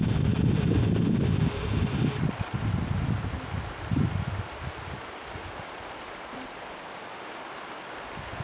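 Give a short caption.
Crickets chirping in a steady, evenly pulsing rhythm.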